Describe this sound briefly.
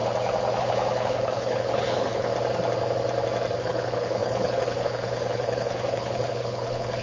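Homemade hot-plate Stirling engine with copper end-cap cylinders running fast, a rapid steady whirring rattle of its crank and connecting rods over a low steady hum. It is running unbalanced, with its connecting rods loosely attached.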